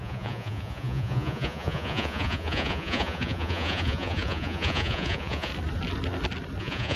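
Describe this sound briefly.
Motorcycle and scooter engines running and revving, with wind buffeting the microphone.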